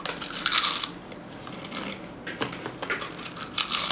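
Crunching of a ridged potato chip being bitten and chewed, in several crackly bursts: a loud bite at the start and more crunches near the end.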